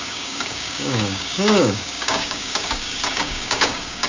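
Ground beef sizzling as it browns in a hot skillet, stirred with a metal utensil that clicks and scrapes against the pan several times in the second half. A short hummed voice sound comes about a second in.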